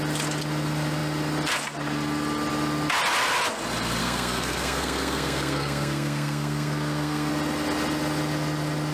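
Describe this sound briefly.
Woodchuck WC12A chipper's Deutz four-cylinder diesel engine running steadily.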